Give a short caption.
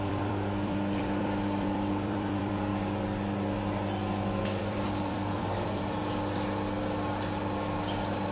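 Electric oil expeller (screw oil press) running steadily, a constant motor hum whose tone shifts a little late on.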